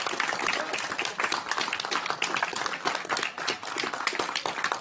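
A group of people applauding: a dense, steady stream of clapping.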